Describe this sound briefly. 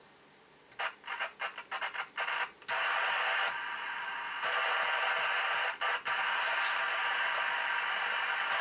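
Ford Roadmaster 500 UK 27/81 MHz FM CB radio (Cybernet 135 chassis) giving out empty-channel static hiss from its speaker as the channel knob is turned. The hiss drops out briefly several times, sometimes in quick flickers, as the set steps from channel to channel, and no station comes through.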